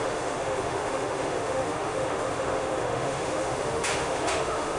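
Steady background hiss with a low hum, and two short clicks about four seconds in.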